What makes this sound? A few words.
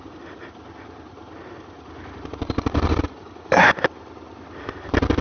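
motorcycle engine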